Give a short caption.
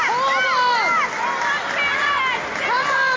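Crowd of spectators and coaches shouting and calling over one another, many high voices overlapping in rising-and-falling calls.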